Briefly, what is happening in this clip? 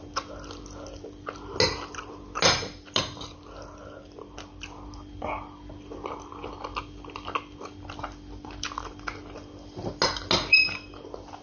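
Close-up chewing of a mouthful of white rice and stew: soft, wet mouth and lip sounds. A metal spoon clicks and scrapes against the plate a few times.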